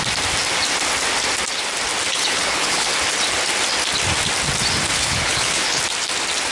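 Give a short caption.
Steady rain falling, an even hiss dotted with many separate drop hits.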